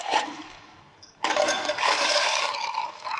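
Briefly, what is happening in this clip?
Ice cubes being scooped from a metal ice bin and clattering into a glass: rattling and clinking.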